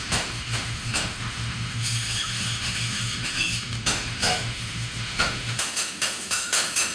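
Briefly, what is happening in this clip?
Korean beef steak sizzling on a teppanyaki griddle, with metal spatulas clinking against the hot plate now and then.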